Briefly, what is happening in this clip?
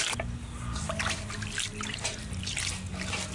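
A crinkling plastic bag of glass noodles being untied and opened.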